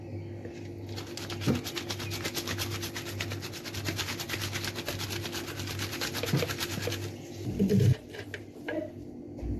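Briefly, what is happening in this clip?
Perforated plastic basket of whole small fish shaken rapidly to coat them with turmeric and salt.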